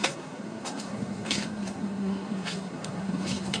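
Footsteps and camera-handling noise while walking: a scatter of soft clicks and crunches about once a second, over a steady low hum.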